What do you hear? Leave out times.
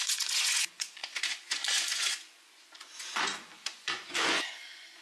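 Rustling and handling noises from a frozen meal's packaging and the microwave, in several bursts.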